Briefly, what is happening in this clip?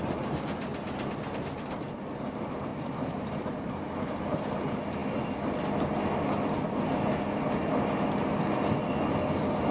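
Cabin sound inside a Class 158 diesel multiple unit running at speed: a steady low drone under wheel and rail noise.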